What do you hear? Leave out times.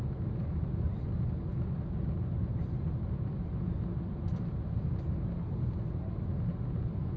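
Cabin noise inside a Boeing 777-300ER in flight: a steady low rumble of its GE90 engines and the airflow over the fuselage.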